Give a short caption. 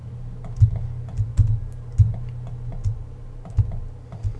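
Computer keyboard keys pressed in an irregular series, about a dozen clicks each with a low thud.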